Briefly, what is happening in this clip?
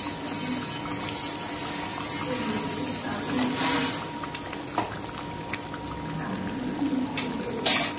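Chicken curry boiling in a pan, a steady bubbling with scattered small pops and clicks.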